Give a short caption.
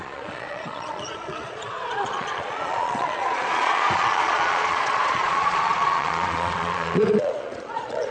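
Game sound in a basketball gym: a basketball dribbled on the hardwood floor, sneakers squeaking, and the crowd's and players' voices.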